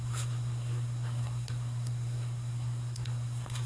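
Newborn puppies suckling at their mother's teats: a few scattered small wet clicks and smacks, the sharpest one about one and a half seconds in, over a steady low hum.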